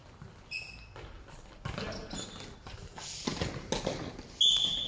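Futsal play on a sports-hall floor: the ball being kicked and knocked, shoes squeaking on the court, and a loud, short, high-pitched squeal near the end.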